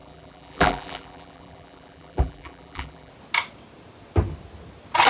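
A few scattered sharp clicks, then near the end a short full-auto burst from a CYMA CM125S MOSFET-edition electric airsoft pistol, firing at about 16 rounds a second. The burst is pretty loud.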